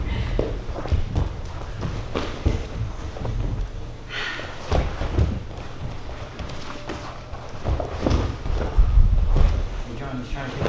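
Grapplers' bodies and bare feet thudding and shuffling on foam mats during live sparring, with irregular soft thumps throughout and a short rushing sound about four and a half seconds in.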